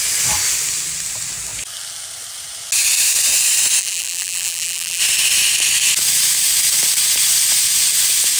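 Seasoned fish sizzling on a hot ridged grill plate: a steady frying hiss that dips quieter for about a second around one and a half seconds in, then comes back louder.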